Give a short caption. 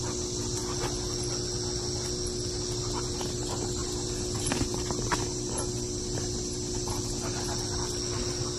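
Two dogs playing.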